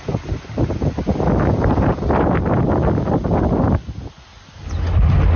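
Wind noise on a handheld phone microphone with irregular rustling and knocks as the camera moves, broken by a brief dropout just past the middle and followed by a steady low wind rumble.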